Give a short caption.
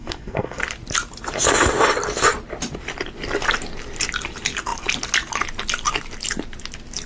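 Close-miked ASMR eating.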